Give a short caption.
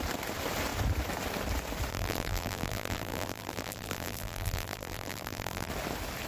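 Steady rain pattering down, with a few low rumbles now and then.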